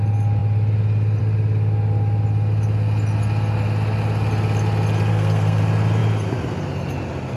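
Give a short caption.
New Idea 702's supercharged V-6 engine running steadily at speed, with a high whine over the engine note.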